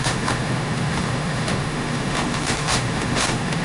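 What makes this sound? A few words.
Rubik's cube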